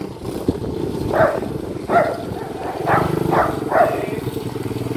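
Small dirt bike engine running steadily, growing louder from about two and a half seconds in as the bike comes closer. A dog barks about five times, between one and four seconds in.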